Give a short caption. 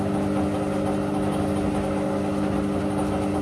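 Candy CS1292D3 front-loading washing machine turning its drum during the pre-wash: a steady hum from the belt-driven motor with several held tones, and the wet load tumbling.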